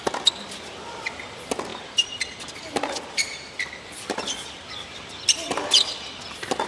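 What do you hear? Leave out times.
Tennis rally on a hard court.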